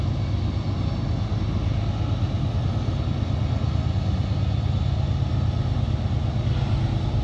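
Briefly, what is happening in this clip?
Diesel locomotives of a freight train running under power, a steady low engine drone. Eastbound at Keene, the train is climbing the grade toward Tehachapi, so the engines are working hard.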